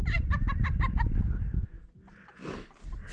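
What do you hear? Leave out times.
Distant voices and a high shout carrying across open ice.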